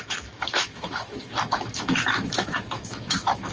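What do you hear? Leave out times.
Close-miked wet chewing and lip-smacking of someone eating spicy braised pork leg curry and rice by hand: irregular sticky smacks and clicks through the whole stretch.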